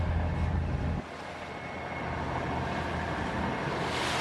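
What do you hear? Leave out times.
Rushing water from a river launch running at speed, with wind on the microphone and a faint steady engine hum underneath.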